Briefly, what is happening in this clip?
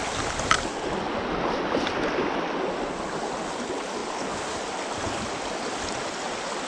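Shallow mountain stream running over stones, a steady close rush of water. A few faint ticks come through it now and then.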